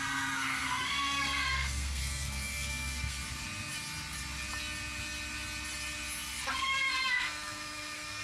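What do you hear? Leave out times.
Small Dremel-type rotary tool running steadily as it files a cockatoo's nails, with four short, pitched cockatoo calls spread through.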